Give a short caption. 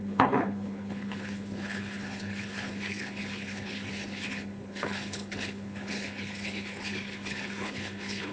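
Wooden spoon stirring rolled oats in a stainless steel pot: a soft, dry rustling scrape.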